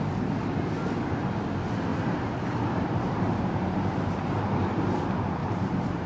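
Steady outdoor background noise with no distinct events, an even hum and hiss.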